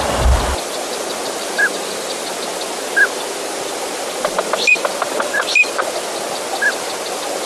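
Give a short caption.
Eurasian teal giving short, high whistled calls, often in quick runs of two to five with gaps between.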